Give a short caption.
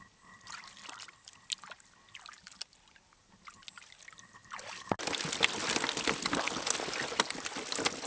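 Hands splashing in shallow muddy water while catching and handling fish.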